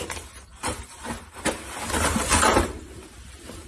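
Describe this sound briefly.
A cat's claws scratching and pulling at a toilet paper roll.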